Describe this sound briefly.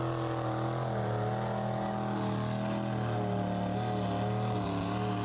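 Lifted Ford Bronco's engine revving hard under load as it drives through a mud bog pit.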